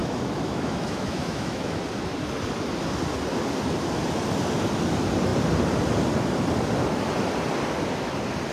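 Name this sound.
ocean waves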